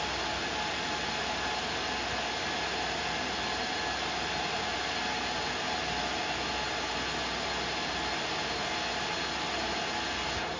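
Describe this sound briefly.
Steady background hiss and hum with a few faint steady tones, the constant noise floor of the recording.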